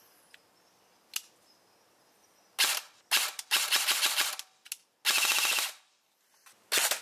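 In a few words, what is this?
airsoft gun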